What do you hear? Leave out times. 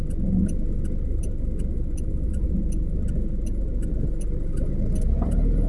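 Low, steady rumble of a car's engine and tyres at slow driving speed, heard from inside the cabin.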